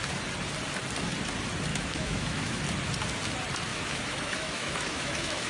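Heavy rain falling steadily and splashing on the paving, with the odd close raindrop ticking.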